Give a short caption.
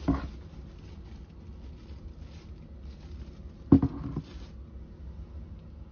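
Thin plastic bin liner in a small metal waste bin crinkling as a hand pulls at it, in two short spells, each with a sharp knock.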